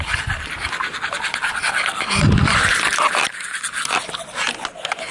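Manual toothbrush scrubbing teeth close to the microphone: rapid, scratchy brushing strokes. About halfway through it grows louder for roughly a second, with a low rumble.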